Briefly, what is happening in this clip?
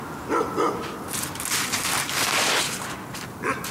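A dog barking faintly in short barks, in pairs and threes, with a soft rustling swell between the groups.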